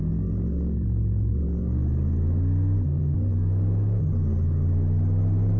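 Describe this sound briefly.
Yamaha MT-07 parallel-twin engine running under way.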